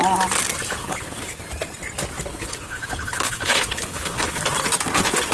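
Wooden buffalo cart creaking and knocking as its spoked wheels roll over a muddy track, with irregular clicks and clatter throughout and a short wavering squeal right at the start.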